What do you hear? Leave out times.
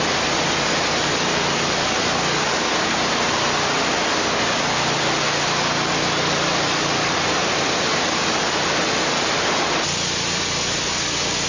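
High-pressure water spray from a washer lance blasting a tiled tunnel wall: a steady loud hiss with a low steady hum underneath.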